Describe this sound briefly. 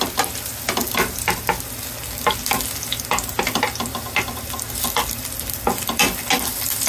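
Garlic cloves frying in oil in a nonstick pan, with a wooden spatula clicking and scraping against the pan as they are stirred.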